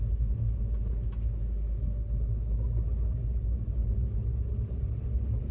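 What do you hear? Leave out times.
Steady low engine and road rumble heard from inside the cab of a moving vehicle.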